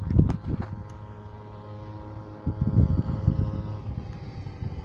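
A motor vehicle's engine running steadily, with bouts of low rumble over it near the start and about three seconds in.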